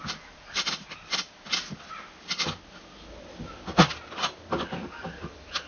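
Irregular wooden knocks, clicks and clatters as timber is handled and set down, the loudest knock about four seconds in.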